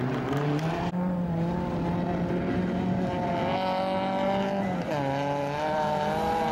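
Rally car engine revving hard at high rpm, its pitch climbing and holding high, dipping sharply once about two-thirds of the way through, then climbing again.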